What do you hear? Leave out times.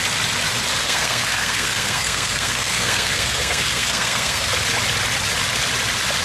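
Small backyard pond waterfall, water spilling over rocks into the pond with a steady splashing rush.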